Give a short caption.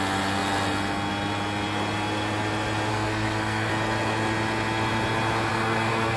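VeloSolex moped's small two-stroke engine running close by.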